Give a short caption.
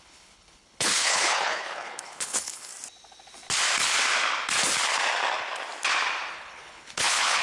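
Shotguns firing.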